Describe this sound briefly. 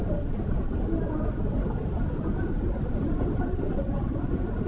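Loud, steady low rumble of a busy underground train station platform, with a faint murmur of crowd voices.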